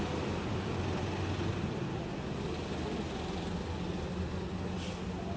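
Road traffic: a steady low rumble of vehicle engines, with a short hiss about four and a half seconds in.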